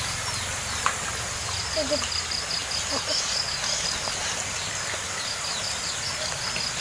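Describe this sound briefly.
Insects chirping.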